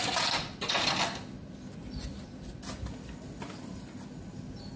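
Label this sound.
fishing pole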